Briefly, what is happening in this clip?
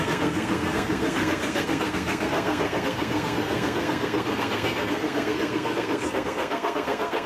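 A full-size train of vintage passenger coaches rolling past, its wheels clattering over the rail joints in a dense, steady din.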